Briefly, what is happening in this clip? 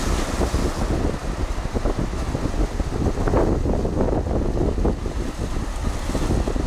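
Wind buffeting the microphone over sea waves breaking and washing against rocks: a continuous rough rumble with irregular surges.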